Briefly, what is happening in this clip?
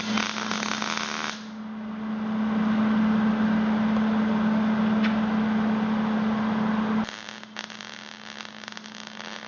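Arc welding on a steel furniture frame: crackling bursts of the weld arc in two short runs, over a steady low hum.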